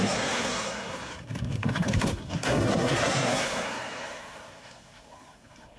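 A dog leaping into a lake: water splashing and churning, with a few sharp slaps in the middle. The sloshing fades away over the last few seconds.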